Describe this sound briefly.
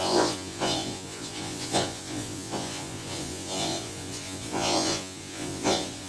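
Perforated metal spatula stirring peanuts and sliced onions frying in oil in a metal kadhai: irregular clinks and scrapes of metal on metal over a steady sizzle.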